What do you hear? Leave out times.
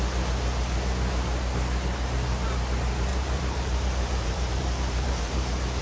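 A boat engine running steadily under heavy wind and rushing water noise, as heard on board a motorboat under way.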